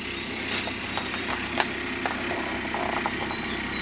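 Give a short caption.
A car engine grows louder as the car drives up across a grass field.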